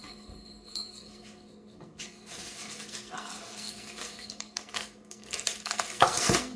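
A hot cake in a lined loaf pan being taken out of the oven with oven mitts: rustling of the pan's lining, light knocks and scrapes, and a louder clatter about six seconds in, over a steady low hum.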